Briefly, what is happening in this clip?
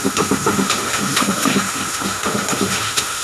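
Black spatula mashing and stirring soft-cooked tomatoes in a non-stick frying pan: irregular scrapes and frequent light clicks of the spatula against the pan, over a faint sizzle of the tomatoes frying in oil.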